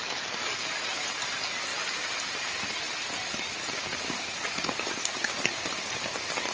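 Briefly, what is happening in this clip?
Steady rain falling on wet paved ground: a dense, even hiss with fine patter of drops.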